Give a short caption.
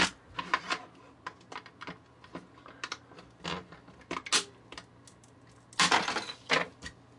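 Irregular clicks and knocks of a plastic toy cap gun being handled and worked apart by hand.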